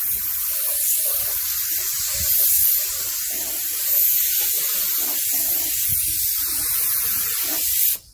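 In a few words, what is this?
spray gun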